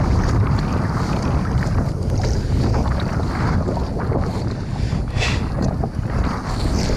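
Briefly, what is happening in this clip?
Wind buffeting the microphone just above choppy sea water, with small waves lapping and splashing irregularly around a water skier floating with a slalom ski.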